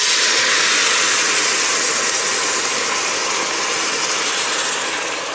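Red wine poured into a hot stainless steel pot of seared beef and vegetables, sizzling and hissing steadily as it deglazes the pan. The hiss starts suddenly and eases slightly toward the end.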